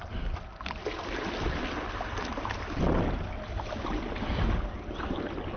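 Shallow river water splashing and sloshing, with scattered small splashes over a steady low rumble.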